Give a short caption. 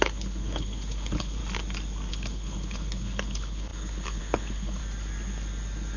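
A person chewing and biting into food.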